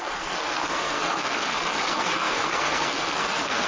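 White water rushing and churning in a river: a steady rushing noise that builds a little in the first second and then holds.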